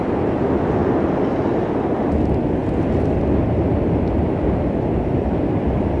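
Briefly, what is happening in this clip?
Strong onshore wind buffeting the microphone.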